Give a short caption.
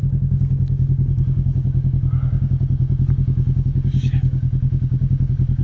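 A side-by-side utility vehicle's engine idling steadily close by: a low, even hum with a fast regular pulse.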